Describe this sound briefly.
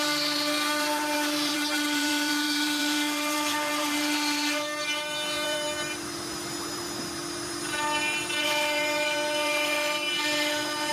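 greenBull CNC router's spindle running with a steady whine while its bit cuts through a fibreboard sheet.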